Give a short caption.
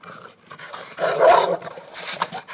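Several American pit bull terriers biting and tugging at a knobby dirt bike tire.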